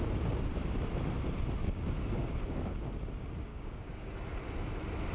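Wind noise on the microphone of a Honda NC 750X motorcycle at highway speed, about 100 km/h: a steady low rush of wind and road noise with the engine beneath it, dipping slightly in loudness about four seconds in.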